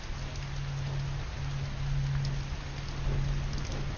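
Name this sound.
rain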